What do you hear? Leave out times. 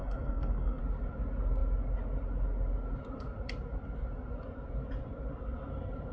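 Road traffic rumbling at a busy junction.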